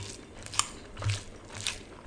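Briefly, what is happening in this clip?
Close-miked eating: chewing and wet lip smacks as rice and mutton curry are eaten by hand.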